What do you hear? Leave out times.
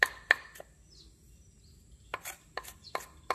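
Broad-bladed kitchen knife mincing garlic on a thick wooden log chopping board.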